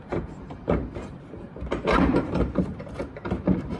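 Scattered taps and clicks of a long hex-head bolt being wiggled down beside plastic fairing into its hex-shaped hole, with the loudest knock about one and a half seconds in.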